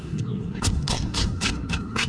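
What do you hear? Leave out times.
Catfish skin being peeled off the body with pliers.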